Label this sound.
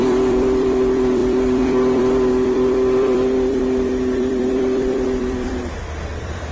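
steam whistle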